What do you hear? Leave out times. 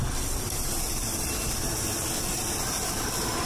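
Robotic lawn mower driving through long grass.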